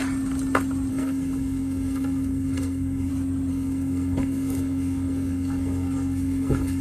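Carrier Infinity heat pump outdoor unit running after being powered back up: a steady, even hum with a single tone, plus a few faint ticks.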